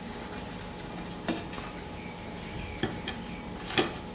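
A handful of light taps and clicks from a silicone-tipped utensil against a nonstick pan and plate as grilled bun halves are lifted off, the loudest about three and a half seconds in.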